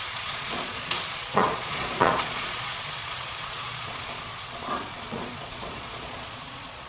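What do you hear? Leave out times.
Chopped red and green bell peppers with garlic and onion sizzling in butter in a frying pan, stirred with a spatula that scrapes and taps against the pan.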